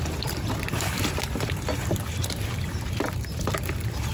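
Freshly trapped fish flapping in the bottom of a small boat, with irregular wet slaps, knocks and water patter.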